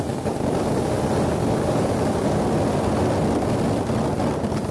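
Many fireworks going off together, a loud, dense, continuous rushing crackle, with a few sharper cracks near the end.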